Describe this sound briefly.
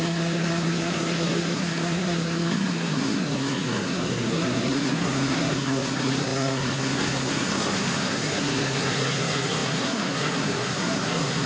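Jansen RD-500 tracked mini dumper with hydrostatic drive, its engine running steadily while the machine pushes sand with its front blade.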